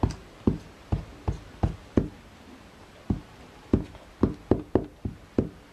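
Glue stick knocking and rubbing against a paper cut-out on a table as glue is applied: a run of dull knocks, about two a second, with a short pause about halfway.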